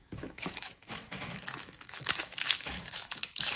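Crinkling and crackling of a trading-card pack wrapper being handled and opened, growing busier after about a second and loudest near the end.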